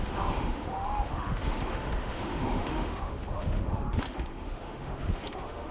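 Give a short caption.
Wind buffeting a helmet-mounted camera's microphone as a downhill mountain bike descends, over steady tyre noise on dirt and rock and frequent sharp knocks and rattles from the bike taking hits.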